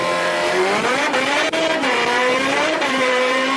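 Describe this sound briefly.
Kawasaki H2's supercharged inline-four revving hard on a dynamometer pull.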